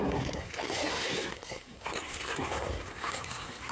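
Lake water splashing and sloshing at the side of an aluminium boat as a landing net is worked in the water to land a hooked fish, with a loud thump at the very start.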